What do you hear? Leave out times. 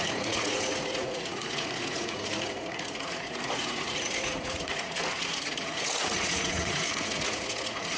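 Shark Navigator upright vacuum running over thick carpet and sucking up loose coins, which clink and rattle sharply as they are pulled up through the machine, several times over a steady motor hum.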